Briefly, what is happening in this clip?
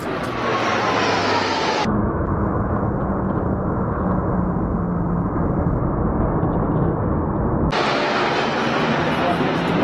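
Loud jet roar from the Blue Angels' F/A-18 Hornets passing overhead in formation.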